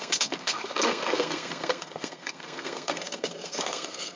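Rustling, crinkling and sharp clicks of hands rummaging through debris inside a derelict car's interior; the two loudest clicks come just under half a second in.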